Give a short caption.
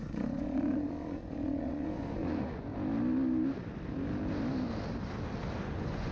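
Dirt bike engine being ridden hard, revving up and easing off over and over, its pitch climbing and dropping as the rider accelerates, shifts and slows.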